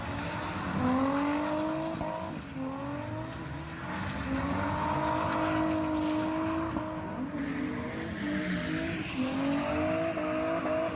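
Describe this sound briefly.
Drift car engines revving hard, the revs sweeping up and down.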